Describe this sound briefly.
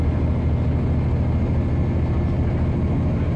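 Volvo B7TL double-decker bus's Volvo D7C six-cylinder diesel engine running, heard from inside the lower deck as a steady low drone.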